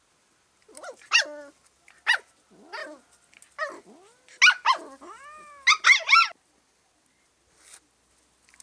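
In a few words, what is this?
dog and cat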